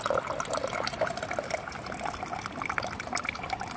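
Water trickling and dripping through a cloth bandana into a plastic water bottle: iodine-treated lake water being strained of floating debris. It is a steady pour speckled with small drips.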